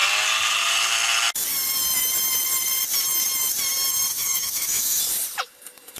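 Handheld rotary tool spinning up, then running with a steady high whine for about four seconds while its small bit cuts through the copper tracks of a stripboard, and winding down near the end.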